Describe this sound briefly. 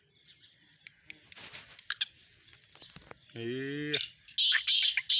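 Black francolin calling.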